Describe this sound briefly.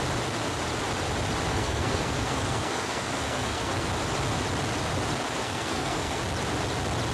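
Aircraft engine and rushing air heard from inside the cabin: a steady, loud noise with a low rumble underneath.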